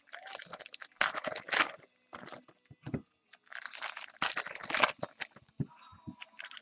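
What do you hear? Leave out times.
Trading-card pack wrappers being torn open and crinkled, with cards handled, in several irregular spells of rustling and tearing. The packs are 2011 Bowman Platinum baseball packs.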